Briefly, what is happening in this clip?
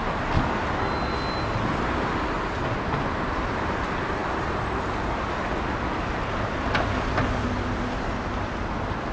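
Road traffic on a city street.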